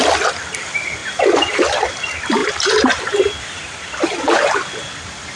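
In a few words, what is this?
wading footsteps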